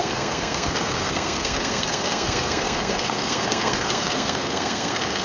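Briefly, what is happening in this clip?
Steady rush of a small waterfall pouring into a rocky pool.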